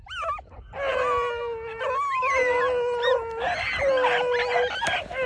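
Beagle pack baying on a rabbit's track: a short yelp, then from about a second in long, overlapping howling bays, one after another.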